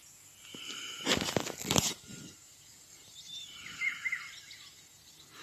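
Outdoor quiet broken by a short crunching rustle about a second in, the loudest thing here, then a few faint bird chirps around three and a half seconds in.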